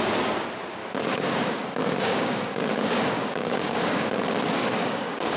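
Daytime aerial fireworks shells bursting overhead. About seven loud bangs come roughly one a second, each trailing off in a long echoing rumble.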